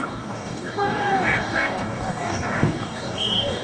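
Players shouting and calling to each other on a grass football pitch, several voices overlapping and too far off to make out, with a single thud about two and a half seconds in.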